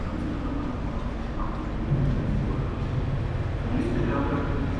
under Jannowitzbrücke, Berlin - standing still
Sonopoetic paths Berlin
Berlin, Germany, 3 September